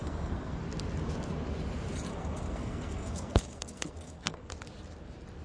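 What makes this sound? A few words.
phone handling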